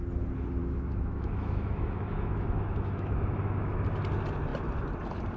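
Steady low rumble of wind buffeting the microphone on an open boat deck, with a few light ticks about four seconds in.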